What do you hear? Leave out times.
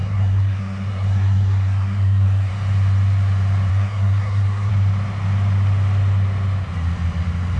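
Heavy diesel engine of earthmoving equipment running with a deep, steady throb.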